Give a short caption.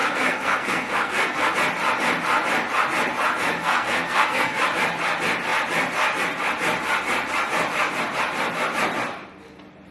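Hand saw cutting through a softwood board at an angle, removing the waste from a slanted edge in quick, even back-and-forth strokes.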